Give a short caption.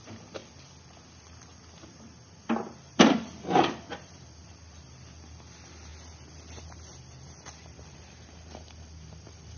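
Heavy oil palm fruit bunches thudding onto a tractor trailer load: a single knock early on.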